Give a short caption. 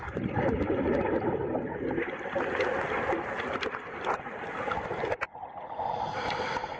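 Scuba divers breathing through regulators underwater.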